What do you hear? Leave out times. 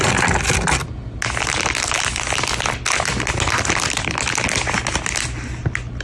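Plastic snack packaging crinkling and crackling as it is handled, in spells broken by brief pauses, with a foil gummy pouch squeezed and worked in the hands.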